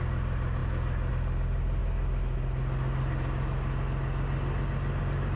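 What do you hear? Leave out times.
A Peterbilt 379's CAT C15 straight-six diesel running at low speed under light load, heard from inside the cab as a steady low drone.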